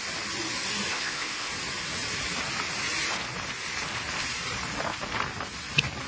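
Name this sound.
storm surge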